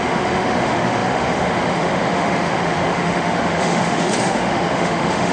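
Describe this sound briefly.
Volvo B10M bus under way, heard from inside the passenger cabin: the steady running of its underfloor six-cylinder diesel engine mixed with road and tyre noise.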